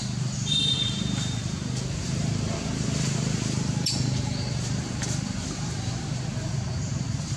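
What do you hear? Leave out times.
A young macaque gives short, high-pitched squeaks and squeals while being wrestled and pinned.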